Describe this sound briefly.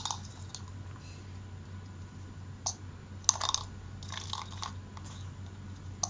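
Homemade spinning top of two plastic bottle caps on a toothpick, set spinning by hand on a marble floor.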